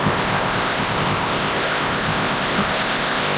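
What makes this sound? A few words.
stream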